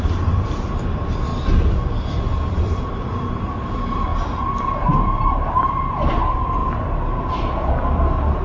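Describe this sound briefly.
Downtown street traffic: a low rumble with a steady high-pitched tone running throughout.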